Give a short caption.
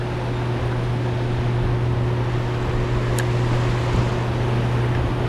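A steady low motor hum runs without change, over an even wash of water and wind noise.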